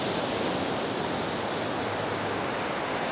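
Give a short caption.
Ocean waves washing on the beach.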